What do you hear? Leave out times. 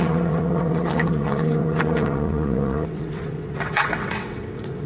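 Softball bat striking pitched balls.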